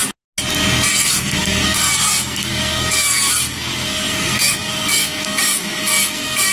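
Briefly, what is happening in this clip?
Rhythmic rasping and scraping strokes at a charcoal forge while an axe head heats.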